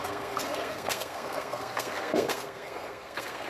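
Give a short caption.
Flywheel-driven wooden rice-pounding machine working.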